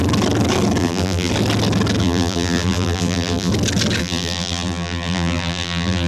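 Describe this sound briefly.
Freight train of autorack cars rolling past.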